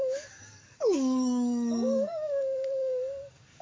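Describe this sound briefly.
Two small dogs howling along with a man who howls with them, in several overlapping voices.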